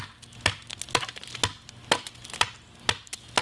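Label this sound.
hatchet chopping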